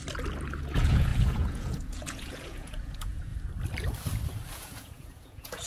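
Kayak paddle strokes dipping and dripping in calm water, with wind rumbling on the microphone, strongest about half a second in. The sound drops off near the end as the kayak glides in under a low bridge.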